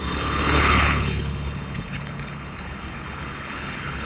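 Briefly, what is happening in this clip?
A small hatchback car drives past.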